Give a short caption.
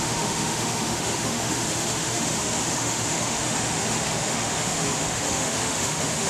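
Farmall tractor engine running steadily, driving an old corn sheller as ears of corn are fed in: an even engine hum under the sheller's steady machinery noise.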